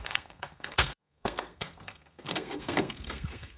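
Clicks, knocks and rattles of things being handled on a kitchen counter, with a plastic milk bottle picked up near the end, mixed with the handheld camera's own handling noise. The sound cuts out briefly about half a second in.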